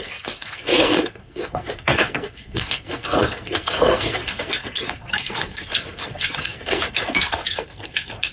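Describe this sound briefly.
Eating sounds: loud slurping of noodles and soup from a bowl, chewing and mouth noises in irregular bursts, with occasional clinks of chopsticks and spoon against a bowl and glass.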